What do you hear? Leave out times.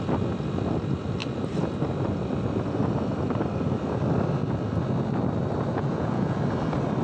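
Steady, loud rush of wind buffeting the microphone on a moving scooter, with riding noise underneath.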